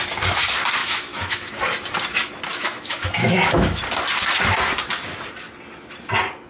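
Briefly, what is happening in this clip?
Two yellow Labrador retriever puppies play-fighting: a string of short, irregular dog vocal noises and scuffles.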